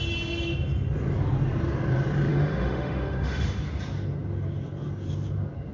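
Graphite pencil strokes on paper over a steady low rumble. A pitched tone stops about half a second in.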